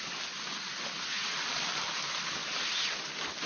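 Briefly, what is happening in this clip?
Blue plastic tarpaulin crinkling and rustling as it is picked up and shaken out, swelling in several surges.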